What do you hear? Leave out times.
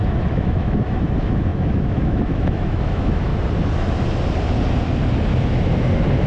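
Steady wind rush over a windscreen-mounted camera's microphone on a moving BMW C 400 X scooter, with the scooter's engine running underneath.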